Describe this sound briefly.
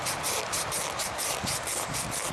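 Sandpaper scraping back and forth around the freshly cut end of a PVC pipe in quick repeated strokes, deburring the pipe end before it is glued into a coupling.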